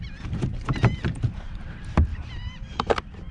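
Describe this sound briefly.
Birds calling repeatedly in short, wavering calls. Over them come several sharp knocks and clatter as a speckled trout is handled in a landing net and laid on a plastic measuring board.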